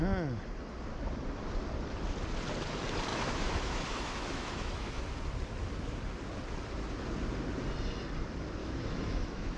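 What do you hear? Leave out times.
Sea waves washing on the shore with wind buffeting the microphone, a steady rush that swells several times.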